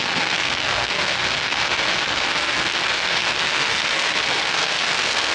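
Crackling stars of a firework shell: a dense, steady crackle that starts just after the burst and holds for several seconds.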